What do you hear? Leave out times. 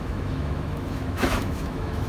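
Wet laundry being handled and pegged onto a clothesline.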